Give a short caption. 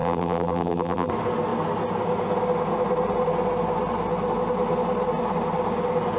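Old Zanussi front-loading washing machine running its spin cycle with a steady hum, its cabinet vibrating hard.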